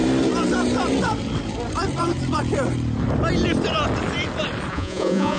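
Dirt bike engine revving up and down as it is ridden, its pitch wavering; the engine note drops back about a second in and picks up strongly again near the end.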